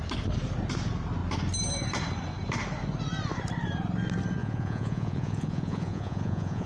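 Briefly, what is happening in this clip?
Busy street ambience.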